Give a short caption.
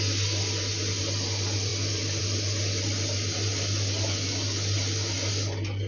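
Tap water running steadily into a bathroom washbasin while a small waste bin is washed in it, over a steady low hum.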